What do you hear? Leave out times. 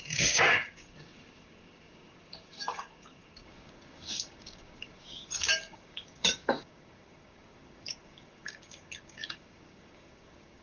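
Knife cuts through a root vegetable onto a wooden cutting board, three separate strokes.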